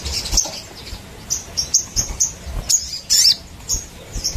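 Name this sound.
sunbird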